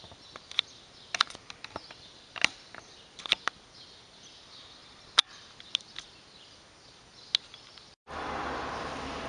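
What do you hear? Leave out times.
Scattered sharp clicks and knocks at irregular intervals over a faint hiss.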